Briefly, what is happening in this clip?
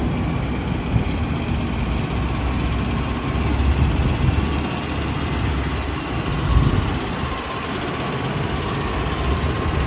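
2004 Ford F-150 pickup's engine idling, a steady low rumble.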